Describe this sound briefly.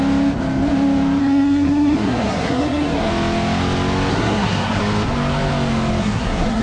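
Vintage stock race car's engine at racing speed, heard from inside its stripped cockpit.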